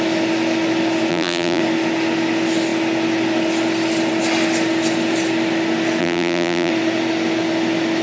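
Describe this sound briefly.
Steady machine hum with one strong constant tone.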